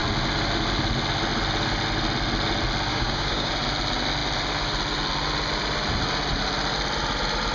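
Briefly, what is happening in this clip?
Freshly rebuilt 1950 Chris-Craft Riviera inboard engine, a six-cylinder flathead marine engine, running steadily at an even speed on its first test run.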